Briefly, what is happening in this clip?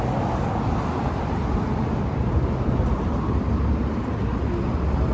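Road traffic on a busy city street: cars passing in a steady hum of engines and tyres.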